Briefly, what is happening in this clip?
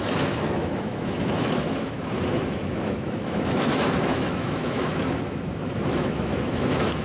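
Storm winds of about 75 mph gusting with driving rain, buffeting the microphone in repeated surges.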